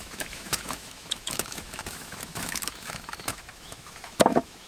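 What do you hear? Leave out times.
Young green mangoes tipped out of a wicker basket onto a woven bamboo tray.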